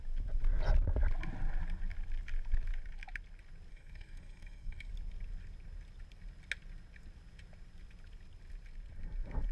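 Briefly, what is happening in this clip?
Underwater sound through a GoPro's waterproof housing while snorkeling: a muffled, steady low rumble of water moving around the camera, with scattered faint clicks.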